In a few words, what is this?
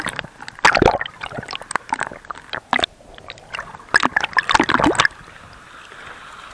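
sea water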